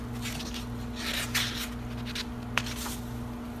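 Soft rustling and handling sounds, with a short click about two and a half seconds in, over a steady low hum.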